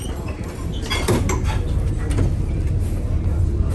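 A heavy door's push-bar latch clunks once about a second in, over a steady low rumble.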